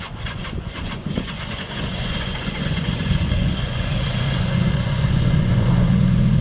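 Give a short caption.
Turbocharged 168 hp engine of a RotorWay A600 Talon kit helicopter running on the ground.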